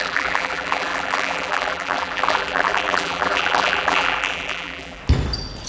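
Spectators clapping and applauding a won table-tennis point, with sharp clicks of the celluloid ball off bats and table heard through it. The applause dies away about three and a half to four and a half seconds in, as play resumes.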